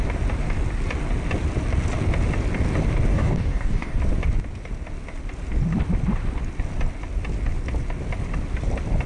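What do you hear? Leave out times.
Wind buffeting the microphone of a bicycle-mounted camera, with road noise from the moving bike.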